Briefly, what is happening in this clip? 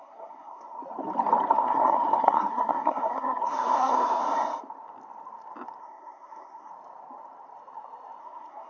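Scuba diver breathing through a regulator underwater.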